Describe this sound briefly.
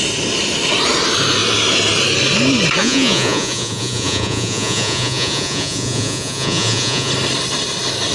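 Gas welding torch hissing as its flame heats a steel motorcycle side stand while a lever is welded on, the hiss swelling and easing as the torch is worked.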